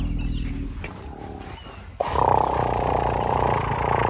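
African elephant calf calling: a low rumble at first, then about two seconds in a loud roar that lasts about two seconds and cuts off sharply.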